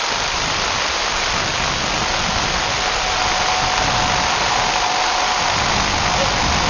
under the high voltage lines, Utena, Lithuania
snow is falling on the crackling high voltage lines...tractor passing by my recorder...